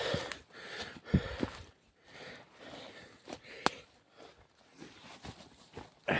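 Footsteps and heavy breathing of a hiker walking uphill, with a few sharp clicks along the way.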